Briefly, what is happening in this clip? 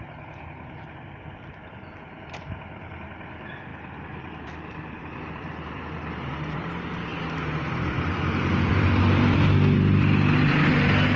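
A bus approaching and passing close by.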